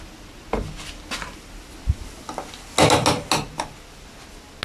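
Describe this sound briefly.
Plastic knocks, clicks and short clatters from handling a liquid detergent bottle and pushing the plastic dispenser drawer of a Luxor WM 1042 washing machine shut. The sounds come irregularly.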